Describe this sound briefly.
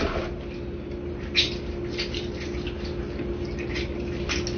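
Wet raw chicken pieces being rubbed by hand with a cut lime over a steel bowl, making scattered squishy clicks and a few sharper knocks.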